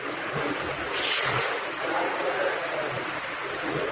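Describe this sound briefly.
Steady hiss.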